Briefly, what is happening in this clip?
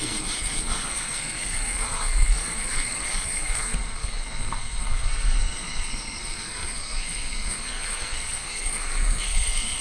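Stone roller knocking and grinding on a flat grinding stone as cumin seeds and cardamom pods are crushed.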